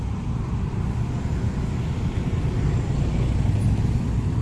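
City street traffic: motorbikes and cars driving past, a steady mix of small engines and tyre noise.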